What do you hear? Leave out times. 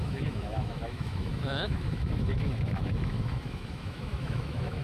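Riding noise from a moving motorcycle: wind rushing over the microphone over the steady low rumble of the engine and road.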